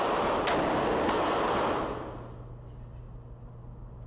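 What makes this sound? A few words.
revolver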